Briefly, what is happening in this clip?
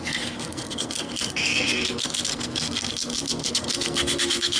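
A 3D-printed plastic medallion being sanded by hand against fine sandpaper: a few light knocks.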